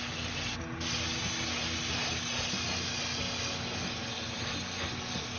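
Airbrush spraying clear coat onto a crankbait, a steady hiss of air and paint that cuts out briefly about half a second in. The steady hum of the spray booth's exhaust fan runs underneath.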